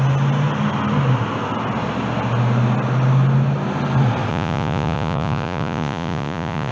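Street traffic noise: a motor vehicle's engine hums steadily over road hiss, and its pitch drops a little about four and a half seconds in.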